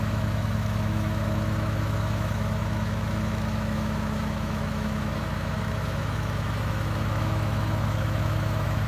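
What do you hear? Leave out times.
Exmark zero-turn riding mower with a rear grass bagger running steadily while cutting tall grass.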